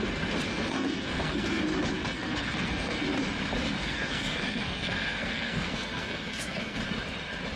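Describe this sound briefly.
Coaches and wagons of a steam-hauled train rolling past, wheels clattering over the rail joints, the sound fading steadily as the train draws away.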